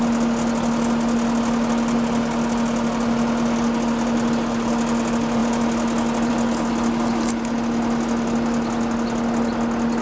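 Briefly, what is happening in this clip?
Engine running at a constant speed on a utility service truck, a steady loud drone whose pitch never changes.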